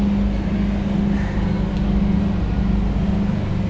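A steady low hum under an even faint hiss, with no distinct event: background noise in the room.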